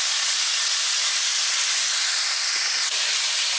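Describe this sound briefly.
Onion, garlic and sliced chicken breast sizzling steadily in hot oil in a nonstick frying pan, with a plastic spatula now and then knocking and scraping against the pan as it stirs.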